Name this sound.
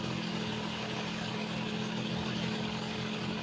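band sawmill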